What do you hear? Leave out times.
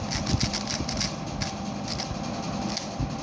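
GAN 356 M magnetic speed cube being turned by hand.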